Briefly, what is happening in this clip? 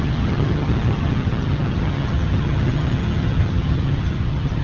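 Wind buffeting the microphone: a loud, gusty rumble.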